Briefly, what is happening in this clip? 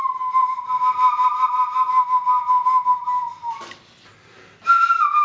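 Bone flute made from a deer leg bone, in the style of a Māori kōauau, played with breathy held notes.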